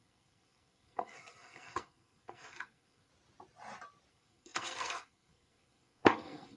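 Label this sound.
shovel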